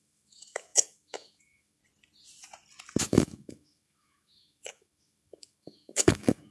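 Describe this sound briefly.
Glitter slime being poked and squished with fingers, giving irregular short clicks and pops with quiet gaps between.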